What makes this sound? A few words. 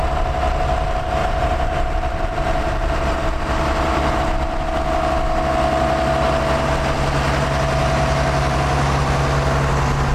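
tractor engine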